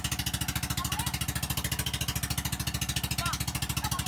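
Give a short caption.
An engine running steadily under load.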